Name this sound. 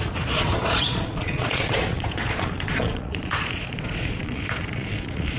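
paper handling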